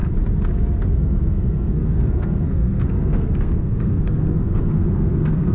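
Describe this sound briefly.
Steady, loud low rumble of engine and airflow noise heard inside the cabin of a Boeing 787-9 airliner, with a thin steady tone above it that drops out briefly several times.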